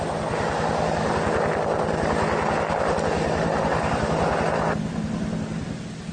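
Steady rushing outdoor noise with a low hum under it, cutting off abruptly about five seconds in.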